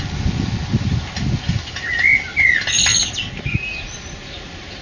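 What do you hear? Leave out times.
Small birds chirping intermittently.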